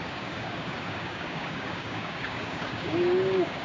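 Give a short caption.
Steady outdoor background hiss.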